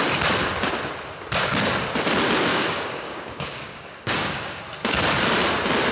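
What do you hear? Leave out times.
Aerial fireworks shells bursting close by in rapid succession.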